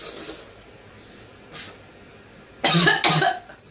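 A woman coughing twice in quick succession about three seconds in, after a faint breath near the start. The coughs are brought on by the burning heat of an extremely spicy lollipop held in her mouth.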